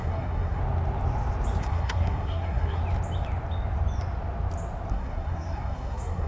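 Birds calling, a series of short, high notes that slide downward and repeat every half second or so, over a steady low background hum. A single sharp click sounds about two seconds in.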